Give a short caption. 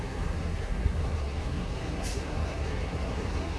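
Low steady rumble of New York subway trains in the station.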